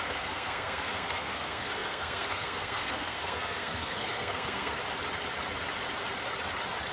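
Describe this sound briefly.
Stream water running steadily.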